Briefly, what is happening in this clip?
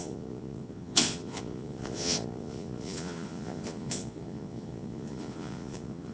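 Sharp clicks of toggle switches on a moped's light panel being flipped and handled, about ten in all and unevenly spaced, over a steady low hum.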